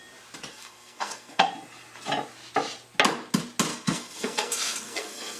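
A potter's bat knocked and tapped against the wheel head as it is handled and set down: a quick run of a dozen or so sharp knocks, then a steady soft hiss near the end.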